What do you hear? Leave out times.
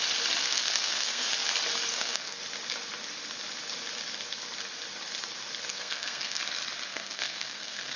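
Tofu frying in hot oil in an enameled cast-iron pan.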